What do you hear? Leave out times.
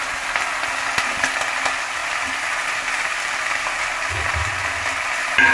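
Pumpkin stems, potato and eggplant just tipped into hot oil in a metal kadai, sizzling with a steady frying hiss.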